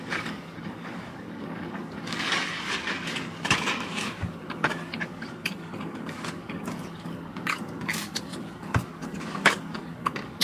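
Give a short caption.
Chewing crispy pizza up close, with scattered sharp clicks and mouth smacks and the scrape and rustle of a cardboard pizza box, over a steady low hum.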